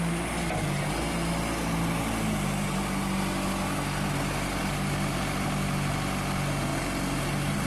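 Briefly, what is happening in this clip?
John Deere 510C backhoe loader's diesel engine running as the machine drives, its pitch rising and dipping several times as the throttle changes.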